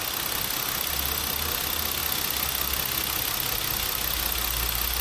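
Car engine idling steadily with an even low hum, freshly restarted after its oil system was cleaned and not yet fully warmed up. It runs smoothly; the mechanic says it sounds like a new car's engine.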